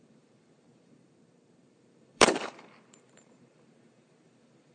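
A single .45 Auto pistol shot from a Springfield Armory 1911A1 GI model with a 5-inch barrel, about two and a half seconds in, dying away within about half a second.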